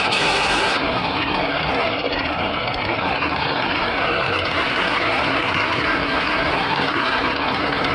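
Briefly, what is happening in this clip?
1956 Farmall Cub's four-cylinder flathead engine running steadily as the tractor is driven, heard close from the seat.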